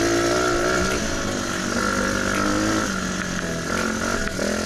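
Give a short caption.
Enduro dirt bike engine being ridden hard, revving up and dropping back again and again as the rider works the throttle and gears, over a steady hiss.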